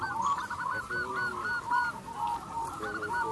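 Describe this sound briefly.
Many caged zebra doves (perkutut) cooing at once: overlapping runs of short coo notes that rise and fall, one string after another.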